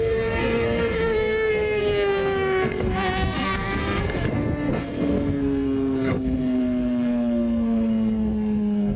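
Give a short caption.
Sport bike engine heard from on board while riding.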